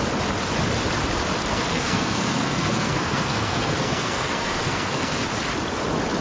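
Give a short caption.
River rapids rushing and splashing over boulders close to the microphone, a steady loud rush of water.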